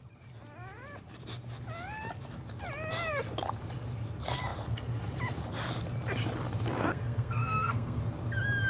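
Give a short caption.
Boxer whining and whimpering in labour while delivering a puppy: a run of short rising-and-falling whimpers.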